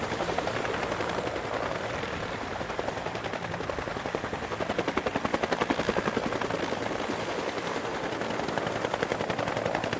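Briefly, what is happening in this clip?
Rotor beat and turbine noise of a close formation of UH-1J and AH-1S Cobra helicopters flying low overhead, with their two-bladed main rotors chopping.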